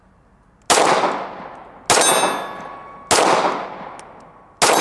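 Four 9mm pistol shots from a Smith & Wesson M&P9 M2.0, fired slowly about a second and a half apart, each a sharp crack with a tail of echo dying away over about a second. Several shots are followed by a thin metallic ring.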